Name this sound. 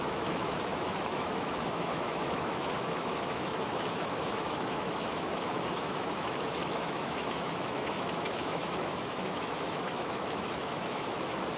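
rain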